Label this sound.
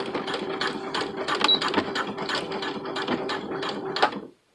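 sewing machine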